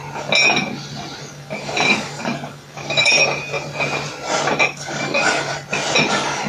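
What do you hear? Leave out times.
Weight plates on a barbell clinking repeatedly and irregularly as the bar is curled up and lowered rep after rep, over a steady low hum.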